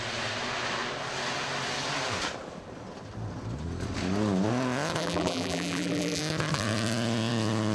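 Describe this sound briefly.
Rally car engines at full attack, in several clips one after another. A Porsche 911 GT3's flat-six rises and falls sharply through rapid throttle blips and gear changes. After a cut, other rally cars, including an Opel Corsa Rally4, accelerate hard through quick gear changes. Late on, a steadier, more distant engine note is heard.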